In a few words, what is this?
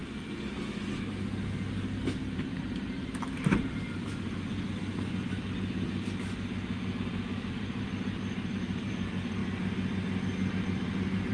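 hum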